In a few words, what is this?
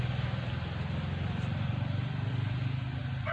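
rooster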